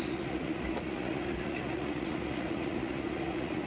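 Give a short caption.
Cabin noise of a Boeing 747-400 taxiing: a steady engine drone at idle thrust over a low, even rumble from the airframe and wheels, with no change in level.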